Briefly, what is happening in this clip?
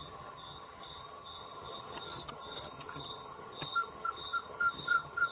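Tropical forest insects calling.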